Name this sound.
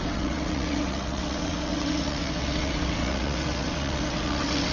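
sawmill engine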